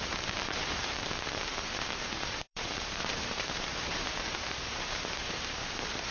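Surface noise of an old film soundtrack: steady hiss with scattered crackles and pops, broken by a brief, complete dropout about two and a half seconds in.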